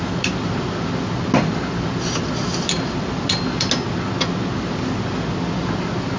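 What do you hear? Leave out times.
Light metallic clinks and taps from a steel motorcycle brake disc being handled and test-fitted on a machined aluminum adapter.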